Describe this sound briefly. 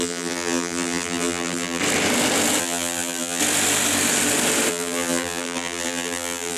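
Several small racing kart engines running at speed together, their pitch rising and falling steadily as the karts lap.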